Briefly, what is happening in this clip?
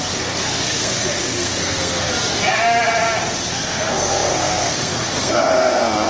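Sheep bleating.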